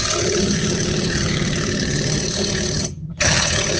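Cordless impact wrench hammering as it drives a hub-installer tool to draw the front wheel hub into a press-in wheel bearing. It runs for about three seconds, stops briefly, then fires in two shorter bursts.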